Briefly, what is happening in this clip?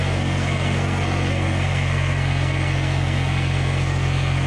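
Kubota BX25 compact tractor's three-cylinder diesel engine running steadily just after starting, working the front-loader hydraulics as the bucket is raised and tipped to the dump position.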